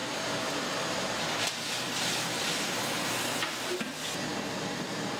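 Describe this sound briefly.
A Vitamix blender's motor runs with a steady whine.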